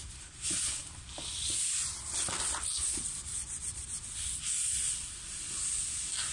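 A cloth rubbed hard over a freshly laid laminate sheet to press it down onto the chipboard: dry swishing strokes, irregular, about one a second. A single short knock about two seconds in.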